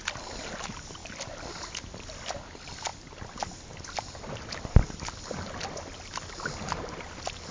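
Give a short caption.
River water splashing and sloshing in irregular strokes as feet kick and a hand paddles to steer an inflatable tube.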